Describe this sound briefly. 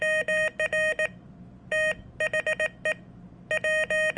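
Morse code sidetone from a Morserino keyer: a single steady mid-pitched beep keyed rapidly into dits and dahs.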